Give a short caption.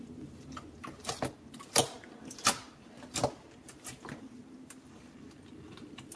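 Crystal clear slime being patted, poked and pulled by fingers.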